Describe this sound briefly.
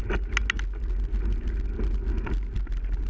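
Mountain bike ridden on a dirt trail.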